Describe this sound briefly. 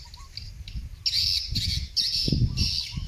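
A flock of swiftlets twittering and chirping continuously around their nest house.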